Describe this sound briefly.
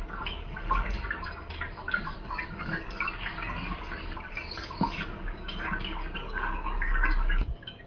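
Metal spoon stirring and mashing thick, wet wheat batter in a terracotta bowl, with a continuous squelching, sloshing sound.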